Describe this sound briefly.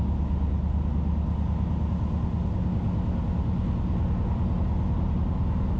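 Interior running noise of a Tyne & Wear Metrocar at speed: a steady low rumble of wheels on rails, with a faint steady hum above it.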